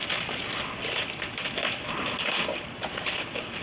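Plastic shrink wrap on a Blu-ray box set crinkling and crackling as it is handled and pulled open, with one sharper, louder crackle about two and a half seconds in.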